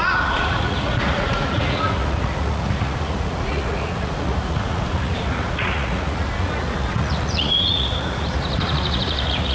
Moscow, Tsaritsino - Evening in the park
Park, Volleyball, Birds
Moscow, Russia, 19 May 2011, 18:15